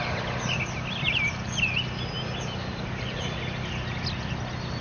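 Wild birds singing, a run of short high chirps and whistled notes, some sliding down and some hooking up, repeated throughout over a faint steady low hum.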